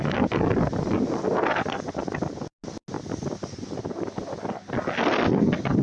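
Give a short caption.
Speedboat running fast over open sea.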